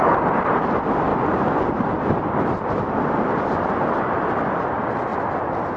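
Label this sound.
wind noise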